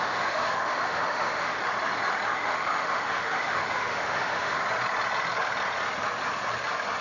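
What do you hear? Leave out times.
Model railway trains running on the layout's track: the steady whir of the locomotives' electric motors and wheels rolling on the rails.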